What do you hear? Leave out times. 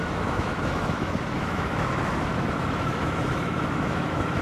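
Cruiser motorcycle engine running steadily at cruising speed, with constant wind and road noise.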